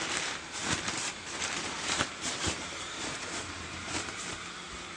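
Rustling and irregular knocks from handling close to the nylon fabric of an inflatable yard figure, over the low hum of its built-in blower fan. The fan hum becomes steadier and clearer near the end.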